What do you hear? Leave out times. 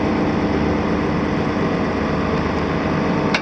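Caterpillar 374F tracked excavator's Cat C15 ACERT diesel running steadily under load, with a droning hum and hydraulic whine as the machine crawls slowly along a low-loader trailer.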